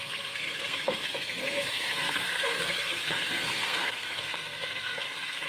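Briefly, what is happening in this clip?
Chicken pieces and potato chunks sizzling and crackling in hot cooking oil in a metal pot.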